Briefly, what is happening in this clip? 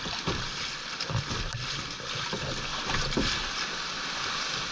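Seawater sloshing and lapping against the rock walls of a sea cave and the kayak's hull, in irregular surges.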